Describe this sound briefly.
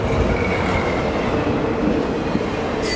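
Freight train's autorack cars rolling past on steel wheels.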